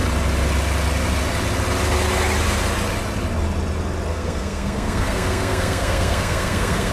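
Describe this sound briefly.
Jeep Grand Cherokee 4.7 V8 engine pulling hard under acceleration at highway speed, heard from inside the cabin over a steady drone of road and wind noise. The engine note rises and dips a few times as the revs climb.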